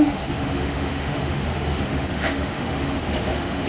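A short hummed vocal sound at the very start, then a quiet room with a couple of faint clicks as she eats a spoonful of stew.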